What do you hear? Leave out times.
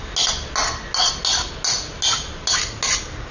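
Steel spoon knocking and scraping against the bowls as chopped onion is scraped out into minced chicken.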